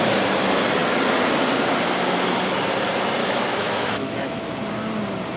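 Idling emergency vehicles on a roadside: a steady engine hum under a hiss of traffic noise. About four seconds in, the sound changes abruptly, the hiss thinning and a steady hum tone taking over.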